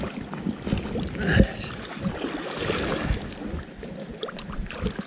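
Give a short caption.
Close, irregular knocks and rustles of handling as a freshly landed trout is unhooked, over a steady rush of river water.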